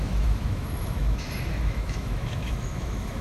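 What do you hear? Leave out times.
Low, steady rumble of a car driving slowly in city traffic, heard from inside the cabin.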